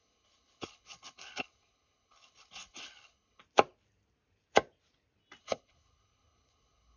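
Knife cutting through jackfruit on a wooden chopping board: two short spells of soft, crunchy slicing, then three sharp knocks of the blade on the board about a second apart.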